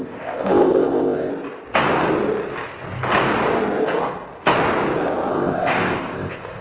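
Heavily slowed-down audio: harsh, smeared blasts of noise that start suddenly about every two and a half seconds and fade away in between.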